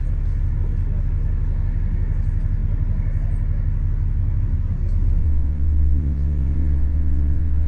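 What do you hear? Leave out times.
Double-decker bus engine heard from inside the upper deck.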